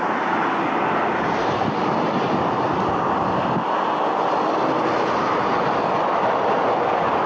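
Boeing 747-8 freighter's four GEnx jet engines on the landing rollout: a steady broad rush of jet noise that grows slowly louder.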